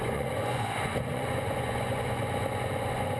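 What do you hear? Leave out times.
International Harvester superstock pulling tractor's diesel engine running flat out.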